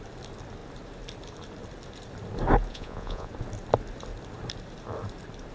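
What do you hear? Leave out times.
Underwater ambience along a rocky reef, heard through a camera housing: a faint, steady crackle of scattered clicks.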